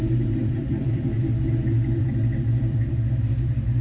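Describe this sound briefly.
Cammed Ford 4.6-litre 2-valve V8 of a New Edge Mustang GT idling, heard at the exhaust tip.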